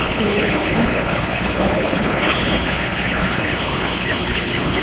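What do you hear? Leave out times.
Steady outdoor background noise of a home camcorder recording: a constant low hum under an even hiss, with a few faint, brief distant tones.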